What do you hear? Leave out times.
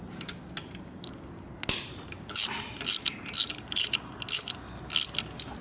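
A ratchet tool clicking as it turns the small screws of the autolube oil-pump cover on a Yamaha RXZ 135's crankcase.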